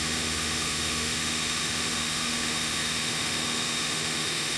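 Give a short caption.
Electric pressure washer running and spraying a jet of water onto an air conditioner's evaporator coil.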